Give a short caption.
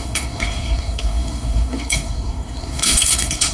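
A cleaning rod with a mop being worked through a shotgun barrel: irregular light metallic clicks, clinks and scrapes.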